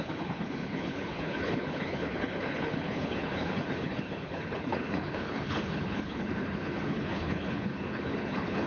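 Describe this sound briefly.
Loaded freight cars of a BNSF mixed freight rolling past at trackside: tank cars, a centerbeam flatcar and boxcars. The wheels and rails make a steady rolling rumble and rattle, with faint high steady ringing and an occasional sharp clank.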